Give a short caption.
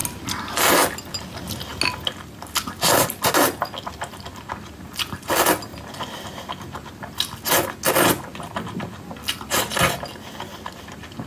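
Close-miked eating: a person slurping spicy noodles and chewing squid.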